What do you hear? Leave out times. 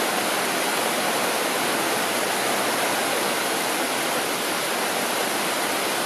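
Intense downpour of rain.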